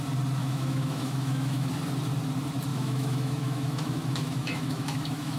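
Wooden spoon stirring liquid stew in a cast-iron skillet, with a few light knocks against the pan about four and a half seconds in, over a steady low hum.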